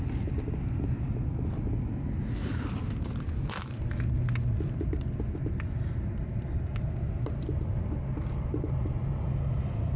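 Steady low rumble with scattered crunches and clicks of footsteps on loose, stony ground.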